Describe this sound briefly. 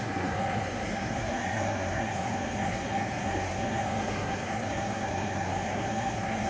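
Firefighting hose line and pump running steadily: an even rushing hiss with a constant mid-pitched whine that does not change.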